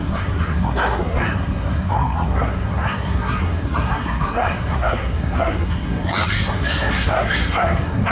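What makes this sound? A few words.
dog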